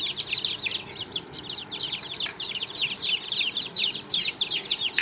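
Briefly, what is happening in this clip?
A brood of newly hatched chicken chicks peeping.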